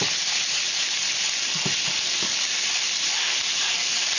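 Ground Italian sausage sizzling steadily as it browns in a frying pan with a little bacon grease, with a few short light scrapes from the utensil breaking up the meat.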